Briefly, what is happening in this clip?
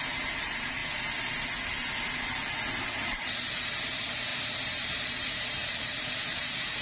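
Large band sawmill running steadily, its blade sawing through keruing logs with a constant high whine over the machine's drone.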